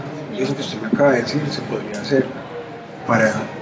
Cl., Armenia, Quindío, Colombia - Una tarde en la IU EAM
docentes hablando de proyecto integrador, relacionado con el café